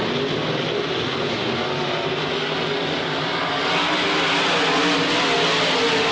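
Several IMCA modified dirt-track race cars' V8 engines running hard at racing speed, their pitches wavering together as the pack goes round the track. The sound swells about four seconds in as the cars come closer.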